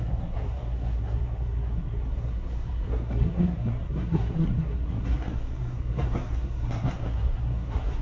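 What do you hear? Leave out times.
Ride in a JR West 227 series 500 'Urara' electric train's motor car as it pulls away.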